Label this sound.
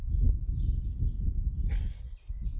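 wind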